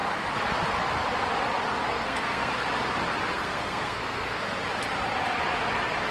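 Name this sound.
wind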